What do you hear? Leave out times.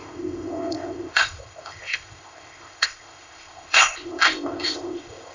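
A spoon clinking and scraping against bowls as ground masala paste is scraped onto raw chicken in a glass bowl: about nine sharp, separate clinks.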